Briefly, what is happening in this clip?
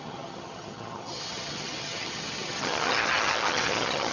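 Stone-carving workshop noise.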